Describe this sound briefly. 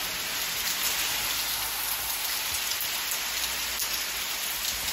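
Steady rain falling in Hurricane Helene's storm, with a few sharp ticks here and there.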